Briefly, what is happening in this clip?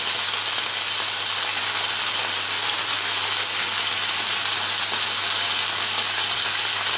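Chopped tomatoes sizzling steadily in hot oil in a nonstick frying pan.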